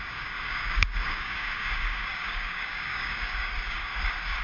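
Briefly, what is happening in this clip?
Skis carving down a packed-snow piste: a hissing scrape of the edges that swells and fades from turn to turn, with wind rumbling on the microphone and a few sharp knocks as the skis hit bumps.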